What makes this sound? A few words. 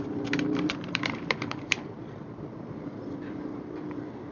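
plastic packaging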